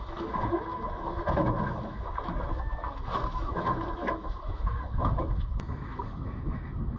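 Small fishing boat at sea: a steady low rumble of wind buffeting the microphone and water working against the hull, with scattered knocks.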